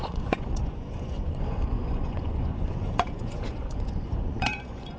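Steady wind rumble on the microphone, with three sharp metallic clinks; the last one, near the end, rings briefly. The clinks come from a heavy catch of scrap metal on a magnet-fishing magnet knocking as it is hauled up.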